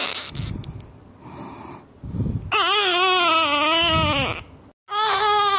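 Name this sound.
baby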